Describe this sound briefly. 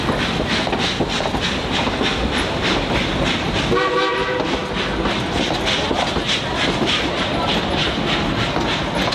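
Narrow-gauge passenger cars rolling past close by, their steel wheels clicking over the track in a quick, steady rhythm.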